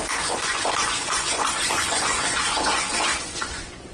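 A steel spoon stirring a thick semolina, curd and green-pea batter in a bowl: faint, irregular soft clicks and scrapes against the bowl.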